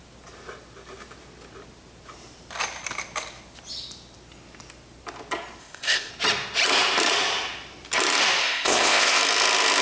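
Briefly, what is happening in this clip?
Cordless drill driving a screw down through a 6x2 timber into the post beneath. A few short bursts start the screw.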